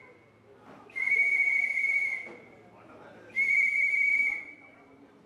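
A whistle blown in repeated long blasts of one steady, shrill pitch: the tail of one blast at the start, then two full blasts about two and a half seconds apart.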